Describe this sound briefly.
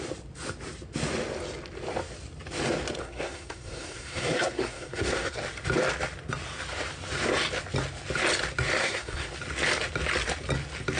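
Hands kneading and squeezing slime.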